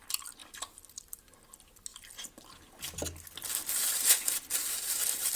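Soft chewing and wet mouth clicks, then, from about three and a half seconds in, the dense crinkling of a disposable plastic spoon's cellophane wrapper being torn open.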